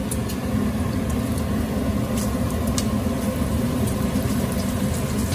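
Bacon frying in a skillet: a steady sizzle with a few small pops, over a steady low hum that grows stronger near the end.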